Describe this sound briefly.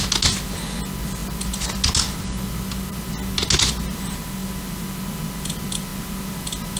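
Typing on a computer keyboard: a lone keystroke.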